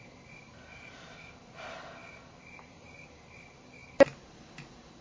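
A cricket chirping steadily, about two and a half chirps a second. The chirping stops at a sharp click about four seconds in.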